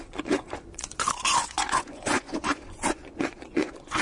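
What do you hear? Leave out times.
Caramel-coated popcorn being bitten and chewed close to the microphone: a continuous run of crisp, rapid crunches and crackles.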